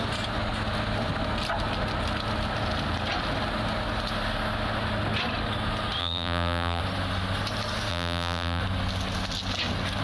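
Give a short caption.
Komatsu PC200 excavator's diesel engine running steadily under hydraulic load while it works through bushes, with scattered cracks and knocks of branches and rock.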